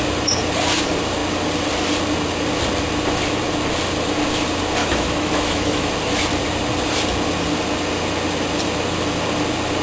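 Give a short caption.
Steady mechanical hum and hiss at an even level, like a fan or air conditioner running, with a few faint ticks.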